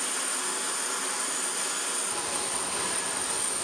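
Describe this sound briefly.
Steady jet whine and rushing air noise from aircraft running on a flight line.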